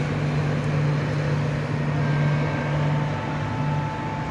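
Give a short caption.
Passenger train rolling slowly through a station, heard from aboard a coach: a steady low hum over rumbling running noise.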